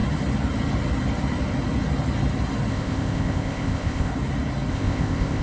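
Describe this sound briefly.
Crane truck's engine running steadily with a low rumble.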